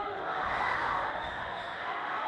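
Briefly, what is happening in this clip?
Crowd noise in a gym during a basketball game: many voices talking and calling out from the stands, with a basketball being dribbled on the hardwood court.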